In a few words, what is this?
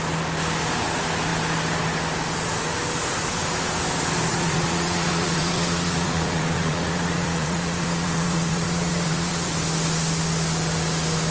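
street sweeper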